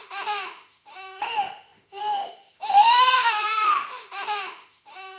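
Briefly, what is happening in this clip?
Toddler laughing in high-pitched peals.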